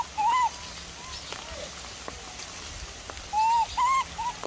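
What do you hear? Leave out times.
A bird calling.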